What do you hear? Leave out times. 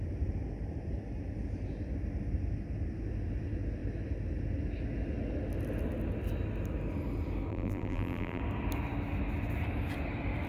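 BNSF freight train rolling by, with the steady low drone of its diesel locomotives.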